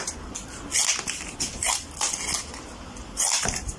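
Freshly sharpened scissors snipping through thin cardboard: a series of short, crisp cuts, about one or two a second, the strongest one near the end. The blades cut easily without binding.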